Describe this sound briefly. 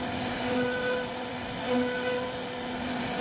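CNC wood router spindle running steadily with a high whine while its small carving bit cuts a relief pattern into a wooden panel, a rasping cutting noise under the whine that swells and eases a little as the bit's load changes.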